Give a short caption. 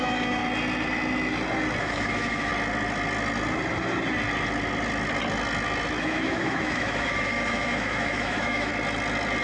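JCB tracked excavator's diesel engine running steadily while its hydraulics swing the upper structure and boom.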